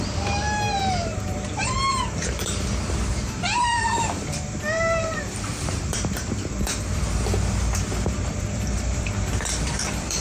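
A cat meowing four times in quick succession, short calls that rise or fall in pitch, followed by a few light sharp clicks.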